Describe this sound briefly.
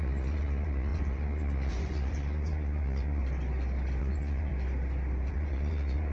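Steady running noise of a passenger train at speed, heard from inside the carriage.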